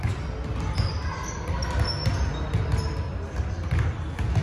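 Basketball bouncing on a hardwood gym floor, with a few short sneaker squeaks and players' voices in a large hall.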